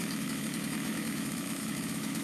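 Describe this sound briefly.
26cc two-stroke brush-cutter engine with a 34 mm bore, running on test. It runs steadily.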